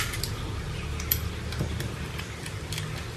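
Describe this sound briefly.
Small screwdriver turning screws out of a handheld two-way radio's metal chassis: light metallic clicks and ticks.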